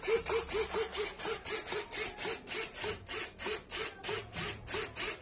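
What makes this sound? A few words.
scraping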